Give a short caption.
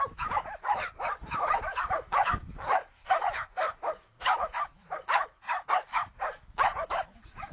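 Several Shetland sheepdogs barking nonstop, many short barks overlapping one another in a steady barrage.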